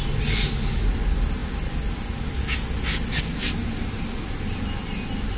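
Steady high-pitched insect trill, typical of crickets, with a brief chirp at the start and four quick, sharp clicks about two and a half seconds in.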